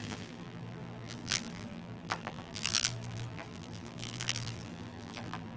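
Hand pruners snipping through dry, dead Epiphyllum branches: several sharp snips spaced a second or so apart, with a quick cluster of cuts about halfway through.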